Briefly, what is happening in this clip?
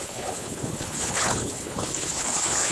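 Wind rushing over the microphone and skis sliding on snow while skiing downhill.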